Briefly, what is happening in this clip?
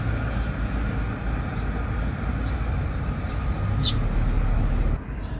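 Steady street traffic rumble with a few short, high chirps of Eurasian tree sparrows.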